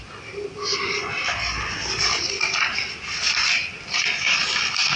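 Paper pages of an exercise book rustling and crackling as they are flipped and handled, with a few sharper crackles in the second half.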